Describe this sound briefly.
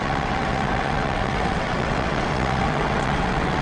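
A Fendt 936 tractor's diesel engine and its trailed wood chipper run steadily, with no wood being fed.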